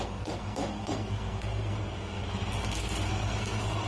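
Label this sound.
hammer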